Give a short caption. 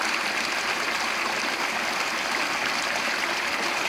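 Small stream pouring over a low drop into a pool, a steady rush and splash of running water.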